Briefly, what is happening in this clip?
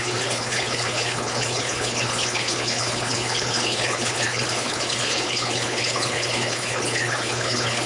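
Reef aquarium water circulating: a continuous trickling, dripping splash of water with a steady low pump hum underneath.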